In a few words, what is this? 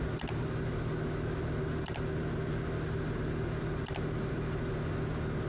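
click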